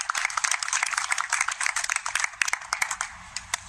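A small crowd applauding, many hands clapping, the claps thinning out about three seconds in.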